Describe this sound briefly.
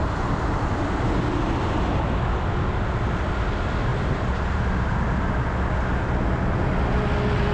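Steady road traffic with vehicles passing one after another, an engine drone and tyre noise rising and falling several times.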